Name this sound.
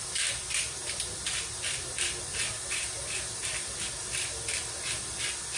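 spice shaker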